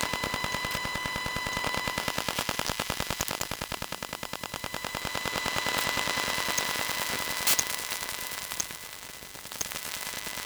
Sound effects > Objects / House appliances
Electromagnetic Field Recording of WiFi Hotspot Alcatel HH71VM
Electromagnetic field recording of a WiFi Hotspot Alcatel HH71VM Electromagnetic Field Capture: Electrovision Telephone Pickup Coil AR71814 Audio Recorder: Zoom H1essential